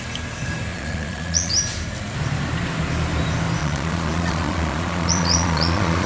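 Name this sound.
engine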